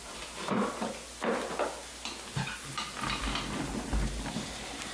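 Trading cards being handled and slipped into plastic card sleeves: two sharp taps less than a second apart, then lighter clicks and faint plastic rustling.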